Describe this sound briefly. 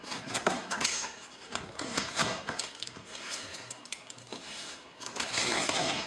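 Cardboard box being opened by hand: a scissors blade slitting the packing tape along the flaps, with knocks and rustles of the box being handled.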